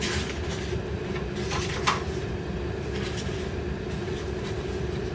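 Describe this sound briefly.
Pages of a small paperback book being turned, a few short paper rustles over a steady low hum.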